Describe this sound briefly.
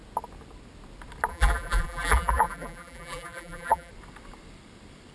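Snowboard and helmet-mounted camera picking up sharp knocks and scrapes as the rider pushes off onto the groomed run.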